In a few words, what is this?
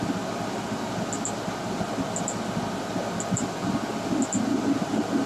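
computer mouse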